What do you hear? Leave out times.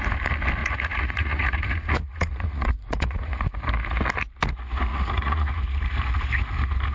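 Wakeboard planing fast across lake water, heard from a camera mounted on the board: a steady rushing hiss of water and spray over a heavy low wind rumble on the camera housing, dropping out briefly several times.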